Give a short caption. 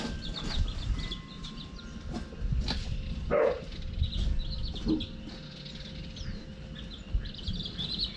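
A group of baby chickens (chicks) peeping constantly, many short high cheeps overlapping.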